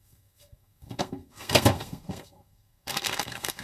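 Bait bottles and pots on a table being knocked about and gathered up, clattering. There are two bursts of clatter: one about a second in, and a busier one near the end.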